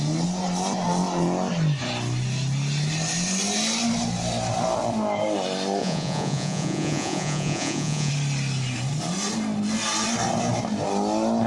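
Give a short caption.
Nissan S14 being drifted: its engine revs climb and drop again several times as the rear tyres spin and slide on tarmac, squealing and smoking.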